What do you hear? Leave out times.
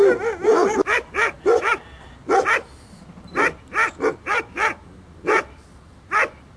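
Sage Mazandarani, Iranian shepherd dogs, barking in runs of quick barks with short gaps.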